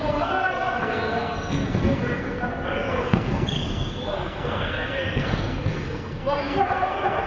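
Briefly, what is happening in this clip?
Futsal ball bouncing and being struck on a wooden sports-hall floor, with players calling out, all echoing in the large hall.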